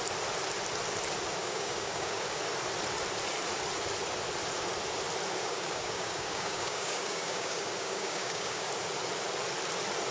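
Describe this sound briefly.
Class III whitewater rapids rushing over rock ledges: a loud, steady wash of churning water that does not change.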